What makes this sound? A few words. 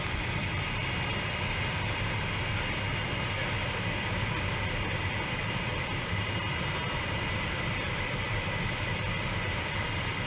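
turboprop airplane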